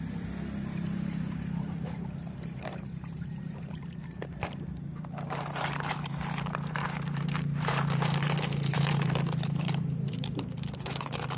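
Shells of small freshwater snails clicking and clattering against each other in a plastic basin of water as they are stirred by hand. The clatter is densest from about five and a half seconds in, over a steady low hum.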